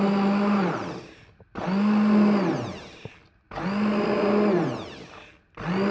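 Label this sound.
blender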